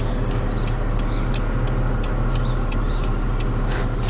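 2002 Proton Perdana's V6 engine idling steadily with a low, even hum. Light ticks sound over it about three times a second.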